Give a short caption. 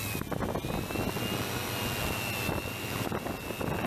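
Small quadcopter drone's electric motors and propellers whining steadily, heard from its onboard camera.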